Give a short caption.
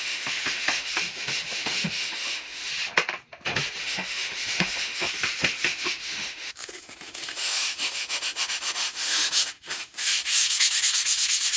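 A sanding pad rubbed by hand over an interior wall: a continuous scratchy rasp of sanding strokes.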